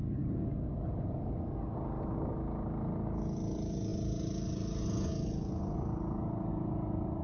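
Small engine aboard an outrigger fishing boat running with a steady drone. A rushing hiss rises over it about three seconds in and lasts a couple of seconds.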